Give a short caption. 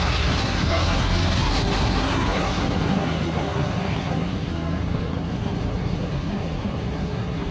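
Cars driving slowly through shallow muddy floodwater over a road.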